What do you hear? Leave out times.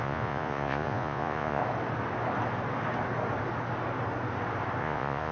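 Boeing 747-8 freighter's four GEnx-2B67 turbofan engines climbing away after takeoff: a steady jet rumble.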